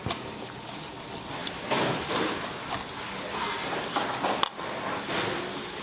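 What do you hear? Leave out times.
A wire whisk stirring a liquid mixture in a stainless steel bowl: scattered sharp clinks of metal on metal over a steady background noise.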